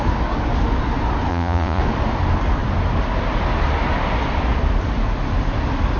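Steady road traffic: cars and a van driving past on a wet road, a continuous rumble with tyre noise.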